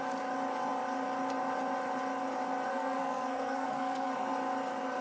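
Arcobaleno AEX18 tabletop pasta extruder running, its motor turning the auger to force semolina dough through a chitarra die: a steady, even hum that does not change.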